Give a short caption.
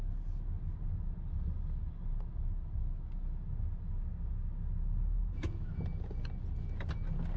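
Truck's diesel engine idling, heard from inside the cab.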